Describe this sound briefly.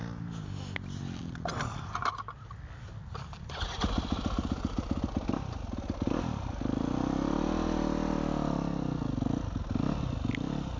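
Dirt bike engine idling steadily.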